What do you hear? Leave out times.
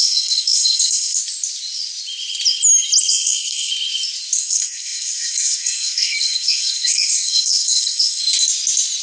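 Songbirds chirping and twittering in thin, high-pitched calls, with a few quick down-slurred notes.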